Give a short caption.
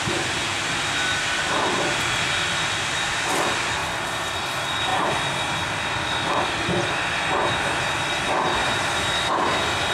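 Two double-headed ČSD class 475.1 steam locomotives starting a train away.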